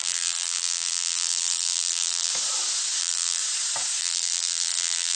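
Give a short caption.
Ground chicken mince and chopped onions sizzling in oil in a nonstick wok: a steady, loud hiss, with scattered taps and scrapes of a wooden spatula breaking up the mince against the pan.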